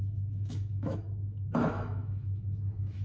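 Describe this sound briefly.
Kitchenware handled on a wooden worktop.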